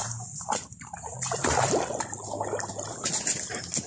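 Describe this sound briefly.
Muddy pond water sloshing and splashing as a person wades in up to the chest.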